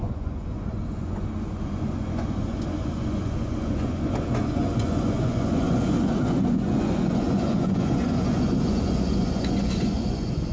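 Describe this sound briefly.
Vintage PCC streetcar rolling past close by.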